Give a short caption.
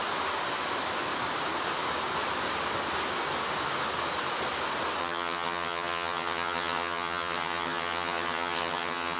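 Steady hiss of flowing river water, unbroken and even, with no distinct sounds standing out.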